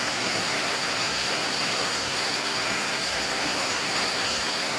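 Steady rushing of a waterfall: an even, unbroken hiss of falling water with a faint steady high tone over it.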